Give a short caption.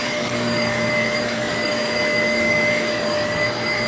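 Shark Navigator vacuum running steadily with a high motor whine over a rushing airflow, broken by a few sharp clicks.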